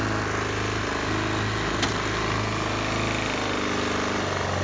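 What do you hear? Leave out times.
A 250cc ATV engine running while the quad is ridden. The engine note is steady and shifts a little in pitch.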